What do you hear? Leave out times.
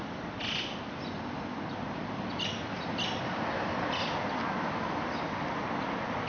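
White-cheeked starlings calling.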